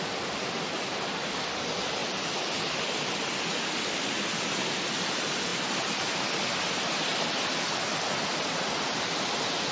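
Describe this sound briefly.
Mountain creek cascading down a boulder-filled gully.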